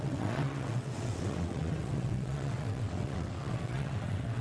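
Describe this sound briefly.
Car engines and exhausts rumbling steadily as modified cars cruise slowly past in a covered car park.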